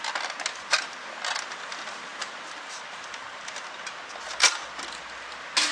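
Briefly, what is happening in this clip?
Scattered plastic clicks and knocks from an Epson L-series ink tank printer being handled and taken apart, its casing, ink tank unit and frame bumping and rattling at irregular moments over a steady hiss.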